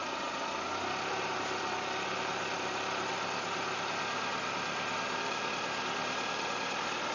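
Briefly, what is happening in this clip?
1997 Toyota Camry four-cylinder engine running steadily with its idle air control valve unplugged, which makes it run smoother.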